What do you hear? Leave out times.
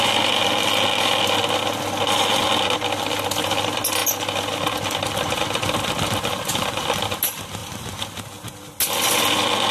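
Ridgid K-1500 sectional drain-cleaning machine running, its motor spinning a spiral cable with a cutting head down a sewer pipe: a steady motor hum with mechanical clatter.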